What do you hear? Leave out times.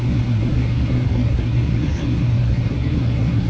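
Steady cabin drone of a Boeing 777-300ER's GE90-115B engines running at low thrust, a constant low hum, heard from inside the passenger cabin.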